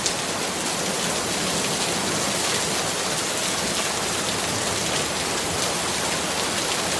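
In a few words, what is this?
rain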